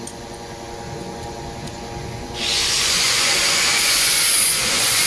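A low steady machine hum, then about two and a half seconds in a loud hiss starts suddenly and keeps going, with a few changes in its highest part.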